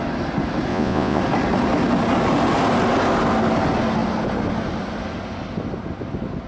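NJ Transit track inspection vehicle running past close by on the rails. It rises to its loudest about two and a half to three and a half seconds in, then fades as it moves away.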